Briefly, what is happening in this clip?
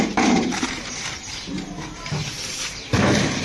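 Rusty metal tins being lifted, knocked and set down on a concrete floor.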